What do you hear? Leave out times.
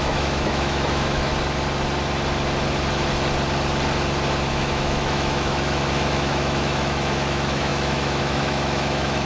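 MAGNATRAC MH8500 track loader backhoe's engine running steadily while it drives a hydraulic post-hole auger boring into soil.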